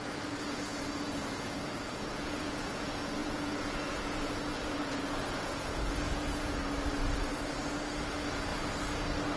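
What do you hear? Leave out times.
Jet engines of an ANA Airbus A321neo climbing out after takeoff, a steady roar that slowly eases.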